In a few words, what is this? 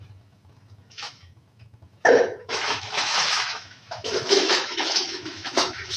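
cooking pan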